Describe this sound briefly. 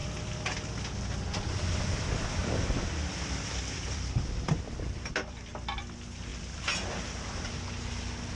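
Crab boat deck noise: the boat's engine and hydraulics run with a steady low hum under the hiss of a deck hose spraying seawater across the crab sorting area, with a few sharp knocks of gear and crabs.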